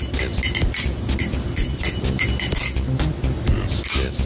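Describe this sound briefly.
JK Design Orca balisong (butterfly knife) being flipped.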